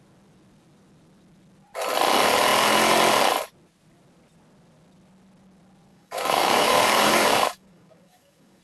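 Sewing machine stitching a folded hem in two short runs of about a second and a half each, starting about one and a half seconds in and again about five and a half seconds in, with dead silence between.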